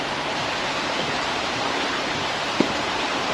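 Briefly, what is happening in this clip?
Steady outdoor rushing noise.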